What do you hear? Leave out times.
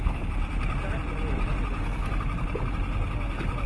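Boat engine idling, mixed with wind and water noise.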